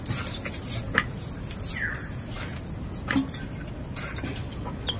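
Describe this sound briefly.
Chickens clucking over a steady outdoor background, with light clicks from vegetables being sliced on a boti blade and with a knife.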